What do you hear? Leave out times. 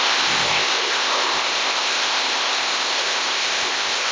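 Artificial pool waterfall pouring into the pool, a loud, steady rush of falling water heard from right beneath the falls.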